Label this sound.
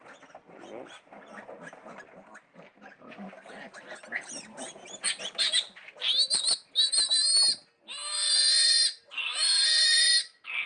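piglet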